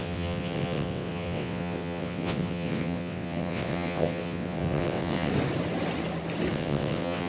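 Sea waves washing against a rocky shore with wind buffeting the microphone, and a faint steady low hum through most of it. A single sharp click about two and a half seconds in.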